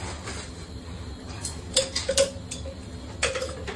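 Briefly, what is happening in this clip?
Hard plastic clicks and knocks as grey PVC pipe fittings are handled and fitted together.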